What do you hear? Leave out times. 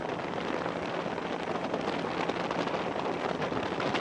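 LAV-25 armoured vehicle's diesel engine running as the vehicle drives, with heavy wind buffeting the microphone.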